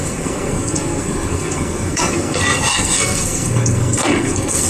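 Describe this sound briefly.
Metal cooking utensils knocking and clinking against a pan: a few light single knocks.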